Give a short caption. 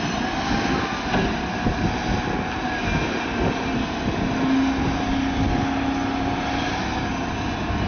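Hydraulic excavator working under load.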